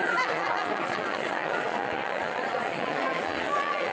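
Many people talking at once: a steady din of overlapping conversation from an audience working in small groups.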